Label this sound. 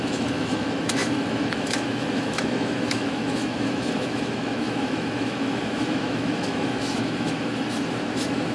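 hand tools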